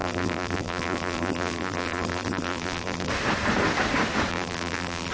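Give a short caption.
A small dog digging and scratching at its fleece-lined pet bed.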